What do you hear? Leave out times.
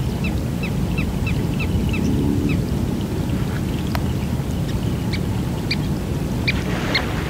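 Birds calling.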